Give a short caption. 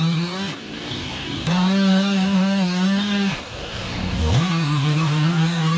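Stihl gas chainsaw at full throttle cutting the notch into the trunk of a large poplar during felling.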